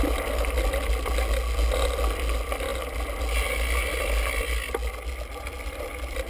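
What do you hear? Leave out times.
Mountain bike ridden over a dirt singletrack, heard through a handlebar-mounted GoPro.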